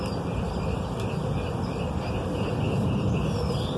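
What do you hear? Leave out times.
Small birds chirping over and over against a steady low outdoor background noise.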